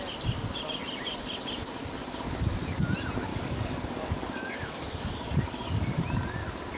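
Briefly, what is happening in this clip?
Outdoor ambience: birds chirping.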